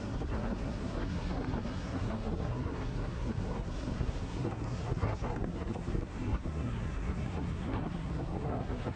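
Steady wind noise on the microphone of a moving motor scooter, with the scooter's engine running and its tyres on the wet road beneath it.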